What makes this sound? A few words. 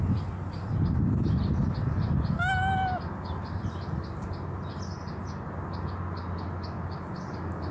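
kitten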